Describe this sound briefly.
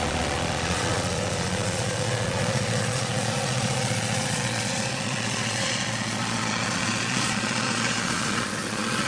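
Diesel-electric locomotive (LIRR DE30AC) at the rear of a departing bilevel push-pull train, its diesel engine running steadily under power as the train pulls away. The sound slowly fades as the train recedes.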